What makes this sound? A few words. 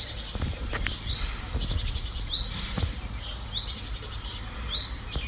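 bird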